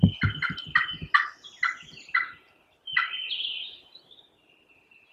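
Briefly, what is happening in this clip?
Wild turkey calling.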